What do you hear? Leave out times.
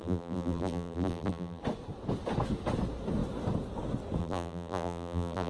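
Wheels of a passenger coach clattering over rail joints and points: an irregular run of sharp clicks and knocks over a steady rumble, heard from the coach's open doorway.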